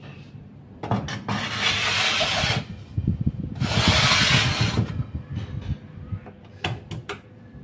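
Metal baking tray of almonds scraping along the oven's rack runners as it is slid in: two long rasping scrapes, with a few clicks and, near the end, two sharp knocks.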